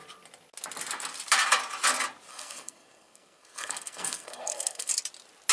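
Thin sheet metal and a steel tape measure being handled while the metal is measured out, giving light metallic rattles, clicks and scrapes in three bursts.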